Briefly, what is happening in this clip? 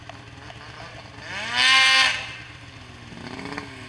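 Snowmobile engines idling.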